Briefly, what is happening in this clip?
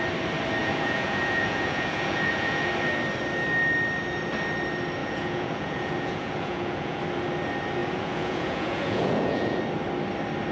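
Tractor-trailer reversing into a loading bay.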